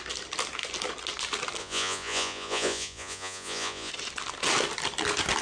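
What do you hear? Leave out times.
Metallised plastic anti-static bag crinkling and rustling as a motherboard is pulled out of it by hand.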